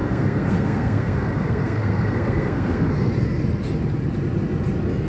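Steady road noise inside a moving car's cabin: engine and tyre noise at highway speed, a constant low rumble.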